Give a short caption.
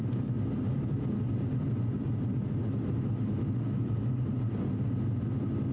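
Cabin drone of an ATR 42-600 turboprop airliner's Pratt & Whitney PW127 engines and propellers in the climb after takeoff: a steady low hum with a thin steady whine above it.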